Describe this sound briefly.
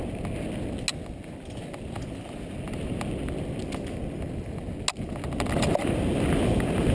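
Mountain bike rolling down a dirt fire road: a steady low rumble of wind buffeting a helmet-mounted camera's microphone and tyres running over dirt.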